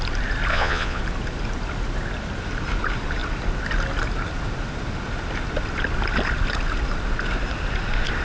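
Seawater lapping and splashing against a waterproof-housed action camera held at the surface, heard muffled through the housing as a steady wash with small splashes scattered through it.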